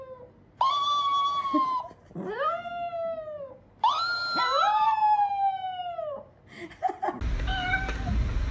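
Chihuahua howling: three long howls, each rising and then sliding slowly down in pitch, the last overlapped by a second howling voice. About seven and a half seconds in it cuts to a steady hiss.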